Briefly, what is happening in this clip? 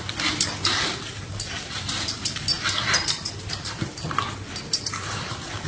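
A Rottweiler puppy nosing and pawing at a wooden dog puzzle board, knocking its green covers and wooden base about in a run of irregular light clicks and knocks.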